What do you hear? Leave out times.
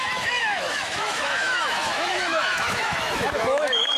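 Football crowd shouting and cheering, many voices overlapping.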